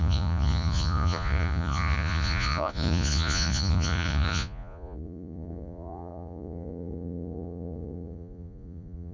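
Birds calling and chirping outdoors, including crow-like caws, over a low wind rumble; the sound cuts off abruptly about four and a half seconds in, leaving a faint steady hum with a few soft rising tones.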